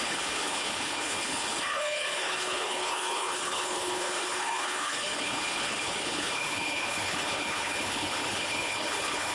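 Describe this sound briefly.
CNC router machining a solid timber blank, its spindle and cutter running steadily through the wood.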